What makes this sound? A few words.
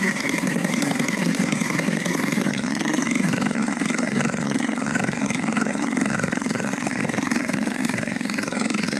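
snowblower engine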